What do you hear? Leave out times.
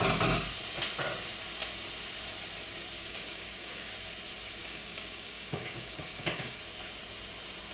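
Chopped onion frying in hot oil in a wok, a steady sizzle.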